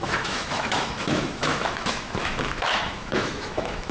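Irregular knocks and thumps on the plywood bed platform in the truck bed, about a dozen over four seconds, as it is handled and moved on.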